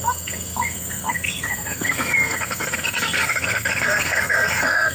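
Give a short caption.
White-breasted waterhens (wak-wak) calling from cover.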